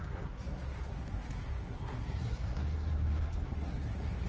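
Outdoor city street noise: a steady low rumble that swells about three seconds in, with a faint hiss above it.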